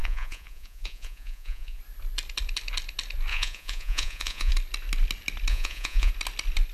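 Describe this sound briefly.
Paintball markers firing: a handful of sharp pops.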